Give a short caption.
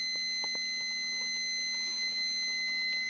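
Testo 317-3 carbon monoxide meter's audible alarm sounding a steady high-pitched tone, set off by CO calibration gas sealed in a bag with it at about 150 ppm.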